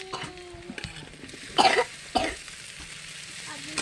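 Diced potatoes going into a hot aluminium kadhai of fried onions, with a few metal spatula knocks on the pan and a light frying sizzle. Two loud coughs come about two seconds in.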